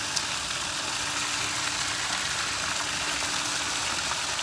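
Steady hiss with a faint low hum underneath.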